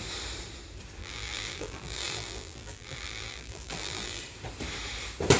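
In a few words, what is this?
breathing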